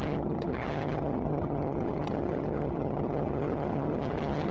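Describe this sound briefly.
Wind buffeting the microphone of a Giant Glory downhill mountain bike at speed down a dirt trail, over a steady rumble of tyres on the ground.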